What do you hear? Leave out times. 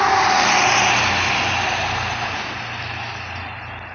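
Road traffic on a busy city street.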